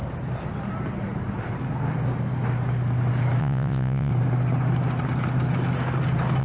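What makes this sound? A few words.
car engine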